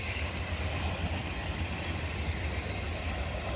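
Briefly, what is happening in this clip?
Union Pacific mixed freight train coming up and passing.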